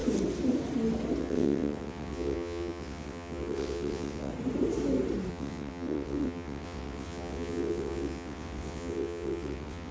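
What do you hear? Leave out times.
Racing pigeons cooing.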